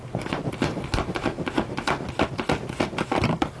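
A deck of tarot cards being shuffled by hand: a quick, irregular run of short card clicks and slaps, several a second.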